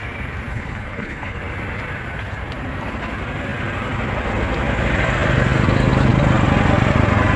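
Steady outdoor rumbling noise that grows louder about four and a half seconds in.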